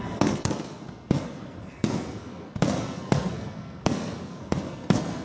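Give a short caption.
Fireworks display: aerial shells bursting in a continuous barrage, sharp bangs one after another with a rumbling echo between them.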